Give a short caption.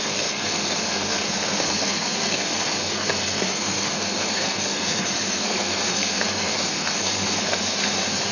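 Front-loading washing machine taking in water through its inlet valve with the drum at rest.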